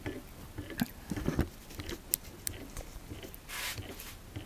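Rotary compressor pump turned over slowly by hand, its rotor and vane making faint, irregular clicks and light knocks. A short hiss comes about four seconds in.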